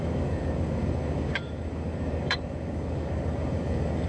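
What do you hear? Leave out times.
Steady low rumbling background noise.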